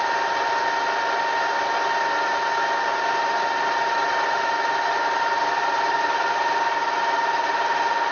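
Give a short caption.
Freshly rebuilt Bridgeport milling machine running steadily, its spindle turning with the quill power feed engaged at the slowest rate, lowering the quill. The machine gives a steady high whine over a constant mechanical hum.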